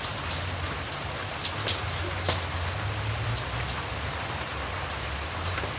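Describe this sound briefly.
Heavy rain falling steadily, a dense hiss with many sharp taps of drops striking close by, over a low uneven rumble.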